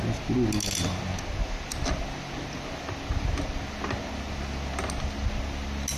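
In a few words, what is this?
screwdriver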